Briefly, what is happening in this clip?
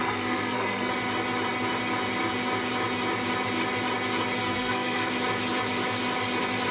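Metal lathe running steadily with a stainless steel tube spinning in its three-jaw chuck; the motor and gearing give an even whine.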